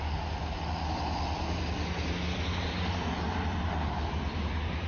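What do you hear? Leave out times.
Freight train's EMD SD40-2 diesel locomotives running with a steady low drone, mixed with road traffic passing close by, which swells a few times.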